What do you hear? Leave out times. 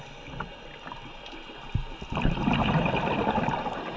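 Scuba diver breathing through a regulator underwater.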